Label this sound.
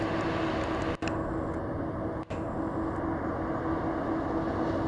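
diesel locomotive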